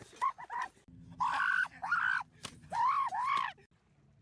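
Teenage boys screaming and yelling battle cries in a mock sword fight: four loud shouts that rise and fall in pitch, with a single sharp knock in the middle, stopping a little after three and a half seconds in.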